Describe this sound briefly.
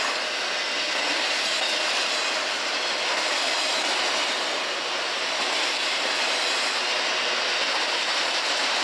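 Freight train of autorack cars rolling past close by: a steady rumble of wheels on rail, with the clickety-clack of wheels over rail joints, growing louder at times.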